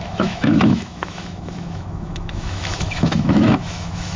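A tailor (bluefish) thrashing against the kayak's plastic deck in two short bouts of quick thumps, one about half a second in and one about three seconds in.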